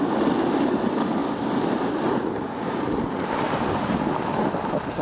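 Snowboard sliding and scraping over groomed snow at speed, mixed with wind buffeting the microphone: a steady rushing noise.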